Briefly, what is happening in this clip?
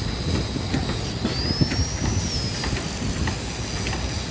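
Wind buffeting the microphone as a low, gusty rumble.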